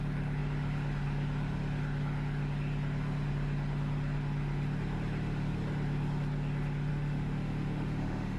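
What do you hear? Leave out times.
Turbocharged four-cylinder engine of a 2016 MINI John Cooper Works, fitted with a REMUS exhaust, idling steadily.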